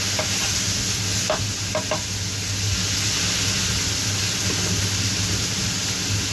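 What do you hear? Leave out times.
Sliced beef and onions sizzling in a frying pan, stirred with a spatula that knocks and scrapes against the pan now and then in sharp clicks. A steady low hum runs underneath.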